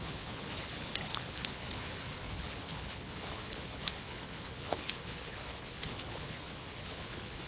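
A walking miniature pony's hooves and people's footsteps on dry ground litter: scattered faint crackles and ticks, a few sharper ones a little past the middle, over a low steady rumble.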